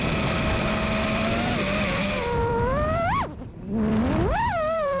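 FPV quadcopter's four brushless motors (iFlight Xing 2207.5 1777kv) whining steadily over a low rush of air. A little over two and a half seconds in, the pitch shoots sharply up, then falls away almost to nothing for about half a second as the throttle is cut during a roll. The whine then climbs back up and settles.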